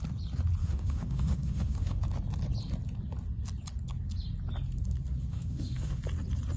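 A goat kid grazing, tearing and chewing fresh grass in many quick crisp snaps, over a low steady rumble.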